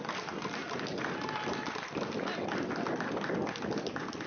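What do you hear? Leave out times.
Spectators at a baseball ground applauding: a dense, irregular patter of handclaps with voices mixed in.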